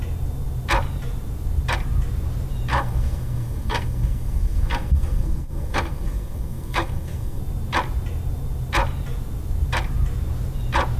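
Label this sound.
clock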